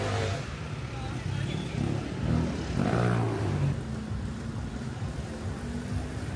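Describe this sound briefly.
Busy city street traffic.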